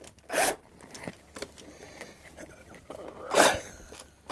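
Cordless drill driving a screw into a wooden support in two short bursts, a light one about half a second in and a louder one about three and a half seconds in.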